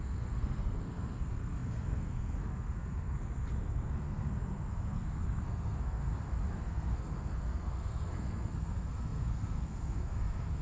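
A steady, high-pitched insect chorus over a constant low rumble.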